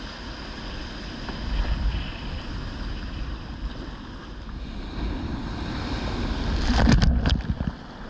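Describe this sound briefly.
Surf breaking over rocks and whitewater rushing around a sea kayak, with wind buffeting the microphone.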